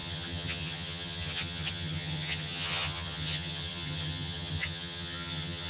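Steady high-pitched drone of forest insects, with a low hum underneath and a few light clicks and rustles.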